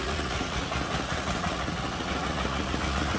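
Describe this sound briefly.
Công nông farm truck's diesel engine chugging steadily as it drives loaded with bricks.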